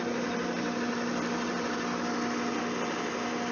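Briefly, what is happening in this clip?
Abene milling machine running a six-flute end mill through the top face of a cast-iron camel back straight edge casting.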